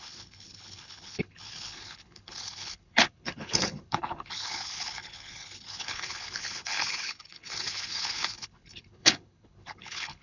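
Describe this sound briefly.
Plastic parts of a Logitech M185 mouse being scrubbed clean, a faint rough rubbing in short, uneven strokes. A few sharp clicks and knocks of the parts are heard.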